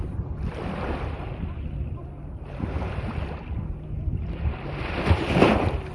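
Small sea waves lapping and breaking at the water's edge, with wind rumbling on the microphone; one wave breaks louder about five seconds in.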